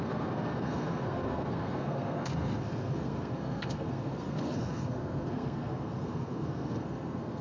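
Steady road and engine noise inside the cabin of a moving car, with a sharp click about two and a half seconds in and a fainter one a little later.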